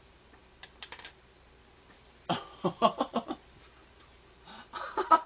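A few light clicks of a spoon against a plastic bowl of shaved ice, then two bursts of a man's laughter in short pulses, about two and a half seconds in and again near the end.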